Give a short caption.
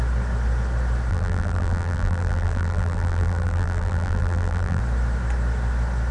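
A steady low hum that does not change, with a faint thin tone above it.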